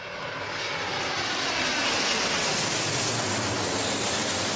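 Jet aircraft roaring as it passes, swelling in over the first second and then holding steady and loud, with a low hum underneath.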